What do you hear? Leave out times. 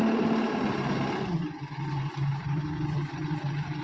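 Escorts backhoe loader's diesel engine running under load as the machine moves and scrapes.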